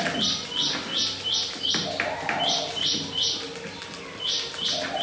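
A bird chirping in quick, evenly spaced runs of short high calls, about three a second, in three bursts of three to five chirps.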